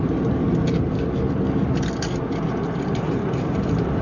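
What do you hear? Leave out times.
Steady engine and road noise of a car driving.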